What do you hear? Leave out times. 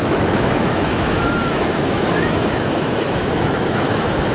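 Waves breaking and surging water, with wind buffeting the microphone.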